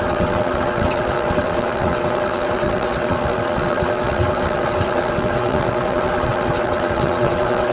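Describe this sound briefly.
Electrolux Silent Control 12 kg (LAC12) top-loading washing machine on a normal spin, its motor and drum spinning at a constant speed with a steady whine of two held tones over a rushing hum. This is a normal-speed spin to wring out clothes that the slower Silent Cycle spin left soaking wet.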